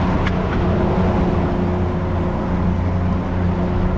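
Boat's outboard motor running steadily at trolling speed: a continuous low drone with a steady hum, over wash and wind noise.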